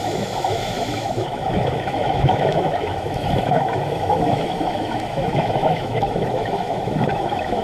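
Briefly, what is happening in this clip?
Muffled underwater noise heard through a GoPro's waterproof housing: a steady low bubbling crackle.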